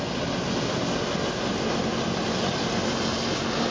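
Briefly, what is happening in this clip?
Vohl VL-350 loader-mounted snow blower working.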